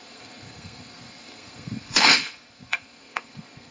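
Fort-12G 9 mm P.A.K. gas pistol firing a single Teren-3 gas cartridge about one and a half seconds in, a sharp shot with a short tail, and the cartridge is strong enough to cycle the slide and reload. Two light clicks follow about a second later.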